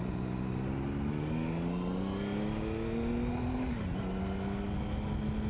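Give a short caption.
Triumph Sprint ST 1050's three-cylinder engine accelerating under the rider.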